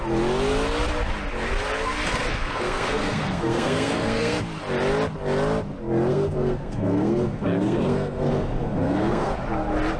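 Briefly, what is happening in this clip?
4x4 SUV doing donuts on dirt.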